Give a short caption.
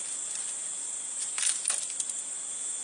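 Steady high-pitched insect drone with scattered sharp clicks and rustles.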